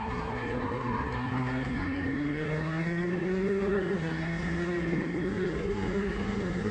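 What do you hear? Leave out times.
Rotax DD2 kart's 125 cc two-stroke single-cylinder engine at racing speed, heard from onboard.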